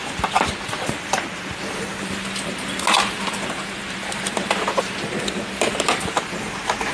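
Scattered clicks and taps of hands handling an HP LCD monitor's plastic back casing and connectors, with one sharp knock about two and a half seconds in and a small cluster of clicks about five and a half seconds in. A faint steady hum runs underneath.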